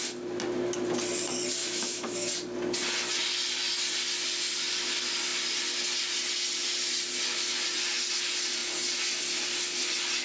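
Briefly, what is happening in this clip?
Glass bead blast cabinet running: a steady hiss of air and beads from the blast nozzle as rust is blasted off a water pump, over a steady hum.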